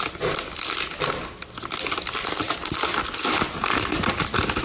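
Plastic wrapper of a 2021 Mosaic football cello pack being torn open and crinkled by hand: a run of crackling rustles with a short lull about a second in.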